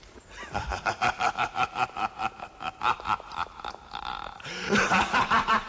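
A man laughing in a quick run of short 'ha' pulses, starting about half a second in and getting louder about four and a half seconds in.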